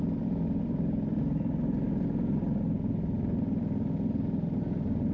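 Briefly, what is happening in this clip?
Briggs & Stratton LO206 single-cylinder four-stroke kart engine idling steadily, with no revving.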